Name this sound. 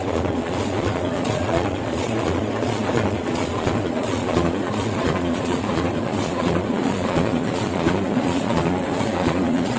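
printing press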